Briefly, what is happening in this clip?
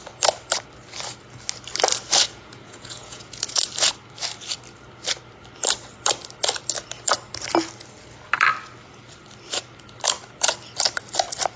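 Glossy slime being squeezed and folded by hand against a stone countertop, giving sharp wet clicks and pops as trapped air pockets snap.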